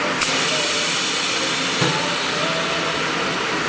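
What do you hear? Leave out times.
High-frequency plastic welding machine running through a press cycle: steady machine noise with clicks and hissing of compressed air from its pneumatics.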